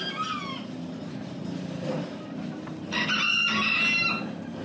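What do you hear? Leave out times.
Pneumatic brad nailer firing into wooden drawer pulls in quick pairs of sharp shots, four pairs in all, driving nails to fix each pull to a drawer front.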